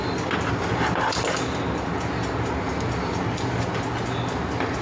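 Knife cutting through a tray of freshly baked butter cookies, giving a few short crisp clicks and scrapes, clustered about a second in, with fainter ones later, over a steady low hum.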